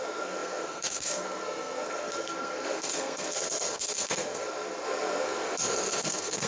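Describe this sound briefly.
Electric arc welding of thin steel rods clamped in a vise: a steady hiss with irregular crackling spurts, over a faint steady high whine.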